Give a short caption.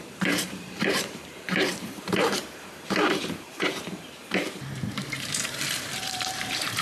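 Kitchen knife cutting king oyster mushrooms on a wooden chopping board.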